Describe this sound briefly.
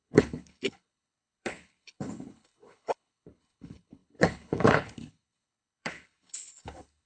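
A Toyota AW11 MR2 chassis wiring harness being cut and pulled apart by hand: irregular sharp snips and clicks of cutters going through wires, with rustling and crinkling of the wires and wrapping as they are peeled back.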